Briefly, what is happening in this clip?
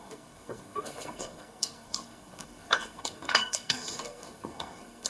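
Chopsticks and tableware clicking and tapping against plates.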